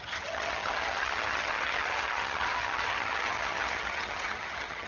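Audience applauding. The clapping builds about half a second in and thins out near the end.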